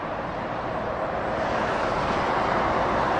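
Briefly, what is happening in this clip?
Lorries and cars passing on a dual carriageway.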